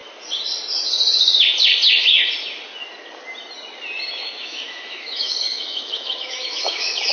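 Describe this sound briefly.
Birds singing.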